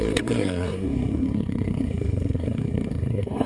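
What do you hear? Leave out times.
Single-cylinder four-stroke sport quad engines running along a trail, the nearer one rising and falling with the throttle.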